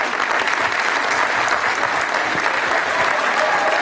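A theatre audience applauding steadily, called for by the performer to welcome his stage assistant.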